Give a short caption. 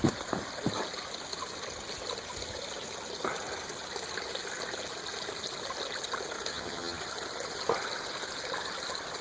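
Small woodland creek trickling steadily over rocks and twigs.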